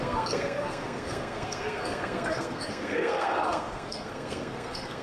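Metal incense censers clinking in a steady rhythm, about three times a second, as they are swung, over the murmur of a large crowd.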